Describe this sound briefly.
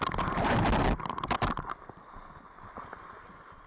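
Whitewater rapids rushing and splashing over a rafting boat as it capsizes, with water striking the camera in sharp crackles.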